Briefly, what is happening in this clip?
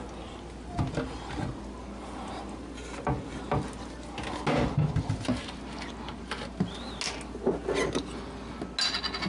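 Scattered knocks and clinks of kitchen items being handled on a countertop: bottles and utensils picked up and set down.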